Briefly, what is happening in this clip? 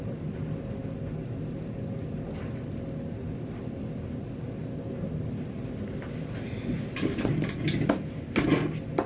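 A steady low hum and rumble with a faint steady tone in it.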